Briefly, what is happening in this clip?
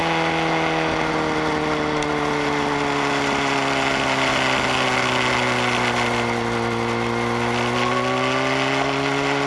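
Sport motorcycle engine heard from the bike's own tail while riding through curves, its pitch slowly falling and rising with the throttle.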